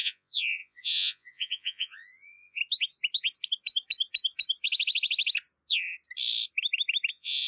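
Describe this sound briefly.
European goldfinch singing: long runs of rapid twittering and trills, with a few short pauses between phrases.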